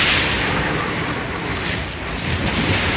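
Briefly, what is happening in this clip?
Ocean waves washing and surging, with wind.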